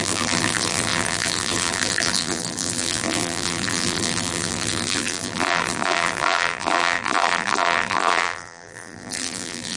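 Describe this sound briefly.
Kitchen tap running onto soaked dried beans in a plastic colander as they are rinsed by hand.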